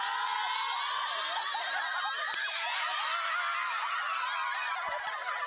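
A women's football team screaming and cheering together in celebration of a cup win. Many high voices rise in pitch at once right at the start and keep going as one loud, sustained shout.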